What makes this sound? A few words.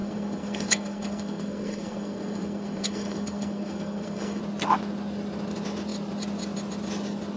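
hand tap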